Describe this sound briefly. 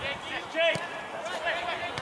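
Players' voices calling and shouting across a football pitch during live play.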